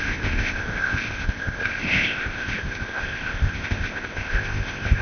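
Fat-tire bike rolling over a packed-snow trail: uneven low rumble and small knocks from the tires and frame over bumps, with a steady high-pitched whine.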